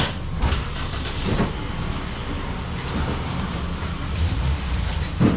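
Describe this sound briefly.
Street traffic noise with a steady low rumble, broken by a few sharp knocks and clatters.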